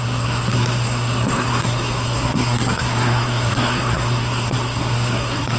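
Wheelock remote strobe flashing, a sharp click at each flash about once a second, with the faint high-pitched whine of its capacitor recharging between flashes.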